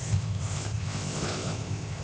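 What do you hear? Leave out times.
Demolition derby trucks' engines running hard and revving, several at once, their pitch rising and falling as they accelerate and back off.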